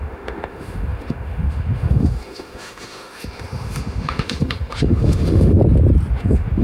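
Horses on dry packed dirt: a horse rolling and shuffling in the dust, then hooves thudding and scuffing as the horses walk and move about, with a few sharp clicks about four seconds in. The sound drops out briefly about two and a half seconds in.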